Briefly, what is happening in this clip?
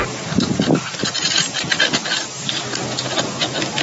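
Small metal and plastic telescope parts handled and fitted together by hand: scattered clicks and taps.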